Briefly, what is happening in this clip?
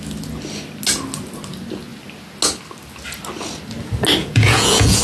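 Close-miked eating with the hands.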